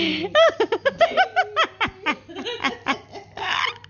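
Laughter: a run of short, rapid laugh bursts, each rising and falling in pitch.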